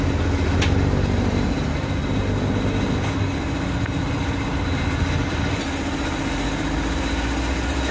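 Steady drone of workshop machinery: a low hum with a steady higher tone above it, running evenly.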